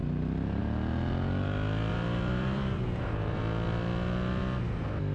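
Yamaha MT-07's parallel-twin engine running through an Akrapovič full-system exhaust under acceleration, heard from on board the moving bike. The revs climb, then drop briefly about three and five seconds in at the upshifts. The bike is running on the stock ECU with no fuel tune for the free-flowing exhaust.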